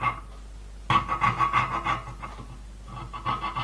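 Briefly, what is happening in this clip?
Small square file stroking back and forth along the soldered edge of a brass sheet, cutting a groove in the joint. Three runs of quick, even strokes with short pauses between.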